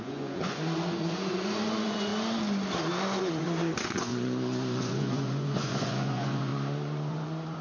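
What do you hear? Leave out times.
Rally car engines revving hard, one car after another, the pitch climbing and dropping through gear changes under heavy throttle over loose ground. The sound switches abruptly from one car to the next a few times.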